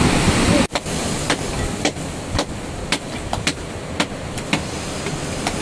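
Wind-like noise that cuts off suddenly about a second in, followed by a series of sharp knocks, roughly two a second and irregularly spaced.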